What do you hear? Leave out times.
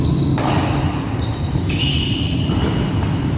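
Badminton doubles rally: sharp racket strikes on the shuttlecock and short high squeaks of shoes on the court, at irregular moments over a steady low hum of the hall.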